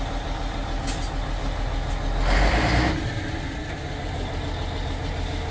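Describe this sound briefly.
Heavy diesel dump truck engine running at idle.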